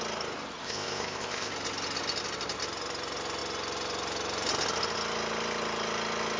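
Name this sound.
lawn mower engine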